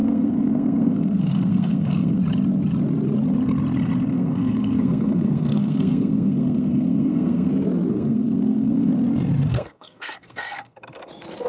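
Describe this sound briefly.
1966 Citroën DS ID19's four-cylinder engine running at a steady idle.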